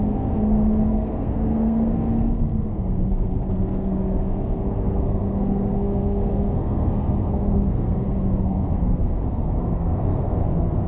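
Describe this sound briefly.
Honda Civic Type R FK8's 2.0-litre turbocharged four-cylinder engine accelerating hard, heard from inside the cabin. The engine note climbs slowly and drops back as it shifts up.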